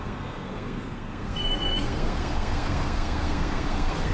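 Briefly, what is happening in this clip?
Vending machine card reader beeping.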